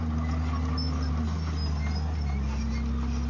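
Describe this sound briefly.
Heavy diesel engine of earthmoving machinery running continuously, its pitch shifting up and down several times, with two brief drops in loudness.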